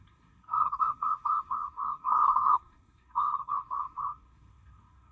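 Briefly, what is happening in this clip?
Zebra dove (local perkutut) singing.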